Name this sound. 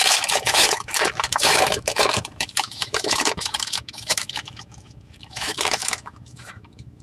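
foil wrapper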